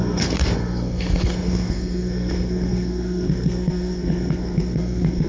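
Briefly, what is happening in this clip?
Steady low hum.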